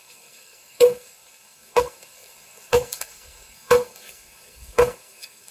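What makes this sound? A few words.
axe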